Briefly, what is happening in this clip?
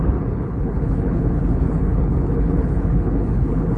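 Steady cabin noise of an Airbus A321neo in cruise: a loud, even rush of airflow and its Pratt & Whitney PW1100G geared turbofan engines.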